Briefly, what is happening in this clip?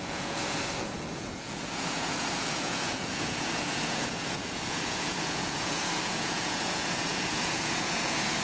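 Truck engine running as a truck-mounted sprayer drives slowly past, with a steady loud rushing noise over it.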